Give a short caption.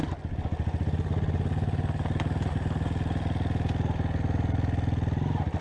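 Honda CRF230F four-stroke single-cylinder dirt bike engine idling.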